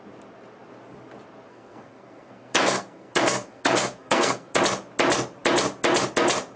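Pneumatic staple gun firing staples through upholstery fabric into a wooden frame: nine sharp shots about two a second, starting near the middle and stopping shortly before the end.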